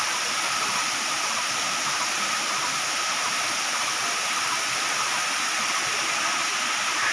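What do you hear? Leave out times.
Water pouring over tiered travertine cascades into pools: a steady rush of falling water.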